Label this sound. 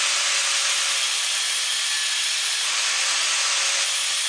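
angle grinder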